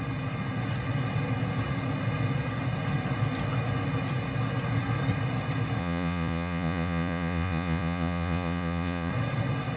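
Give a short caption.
Steady low rumble with faint steady tones, unchanged throughout.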